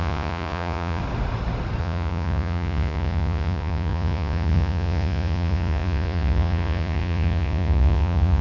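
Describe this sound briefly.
Ursus 1604 tractor's diesel engine running under load as it pulls a loaded trailer and approaches, growing steadily louder.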